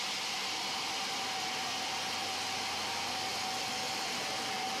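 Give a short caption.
Band sawmill running steadily, its blade cutting lengthwise through a large jowar-wood log. It makes a loud, even hiss with a high steady whine through it.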